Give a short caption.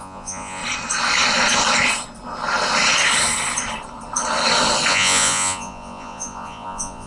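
A man breathing through his nose close to the microphone.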